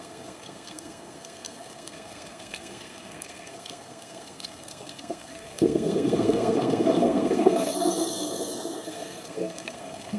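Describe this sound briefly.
Underwater sound of a scuba diver breathing through a regulator.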